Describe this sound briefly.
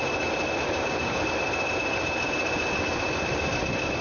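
English Electric Class 20 diesel locomotive's eight-cylinder engine working as it pulls slowly away, a steady low rumble under a constant high-pitched whistle.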